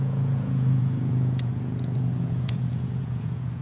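Steady low machine hum, swelling slightly about a second in and then slowly easing, with a couple of faint clicks.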